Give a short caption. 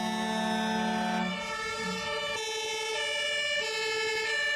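A column of fire engines driving past with sirens and horns sounding.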